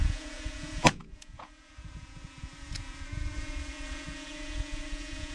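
Steady hum of a hovering multirotor drone, with wind gusting on the microphone. About half a second in there is one sharp gunshot crack from a snub-nose Smith & Wesson 351 PD revolver firing .22 WMR (CCI MaxiMag) into a ballistics gel block.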